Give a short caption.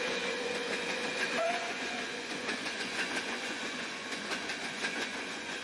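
Hellenic Train class 120 electric locomotive approaching and passing.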